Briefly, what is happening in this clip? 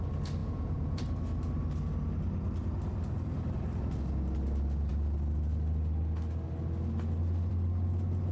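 Diesel engine and drivetrain of an Alexander Dennis Enviro400 Trident double-decker bus under way, heard from inside the passenger saloon: a steady low drone.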